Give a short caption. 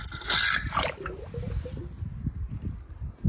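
Wind buffeting a handheld microphone beside a swimming pool, an uneven low rumble, with light water sloshing.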